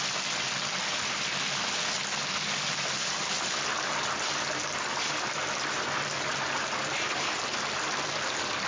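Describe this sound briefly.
Busy commercial Chinese kitchen: a steady rushing, hissing noise over a steady low hum of burners and extractor fans.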